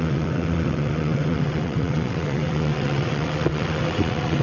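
Truck engine running steadily on the move, a low hum with road noise.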